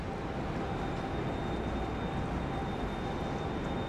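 Steady low mechanical rumble with a faint high-pitched whine held through it.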